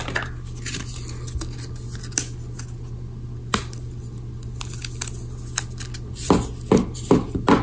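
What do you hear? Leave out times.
Hands handling hockey trading cards.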